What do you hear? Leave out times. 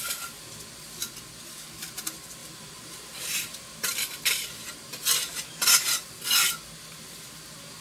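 Steel brick trowel working mortar on a brick wall.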